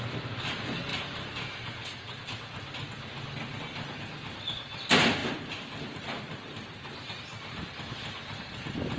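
Steady low background rumble with faint scattered ticks, and a single loud bang about four and a half seconds in.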